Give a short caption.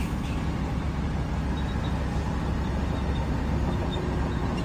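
Heavy diesel earthmoving machinery working.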